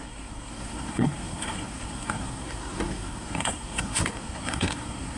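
A few short clicks and knocks, about four in all, from a kayak cart's bunker bars being handled and pushed into the cart's frame tubes. The first, about a second in, is the loudest.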